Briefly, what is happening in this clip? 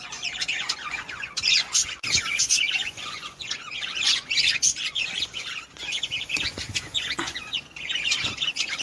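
A flock of budgerigars chirping and chattering in many short, high calls, with bursts of wing flutter as birds move about the cage.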